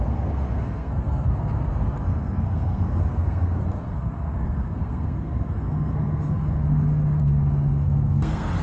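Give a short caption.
Steady low rumble of motor vehicles and traffic.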